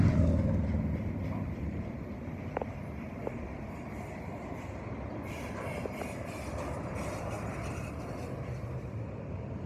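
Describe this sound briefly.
Union Pacific double-stack intermodal freight train rolling past: a steady rumble and clatter of steel wheels on rail.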